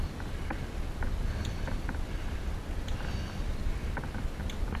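Bicycles climbing a paved path: a low steady rumble of riding noise with scattered light clicks and rattles from the bikes.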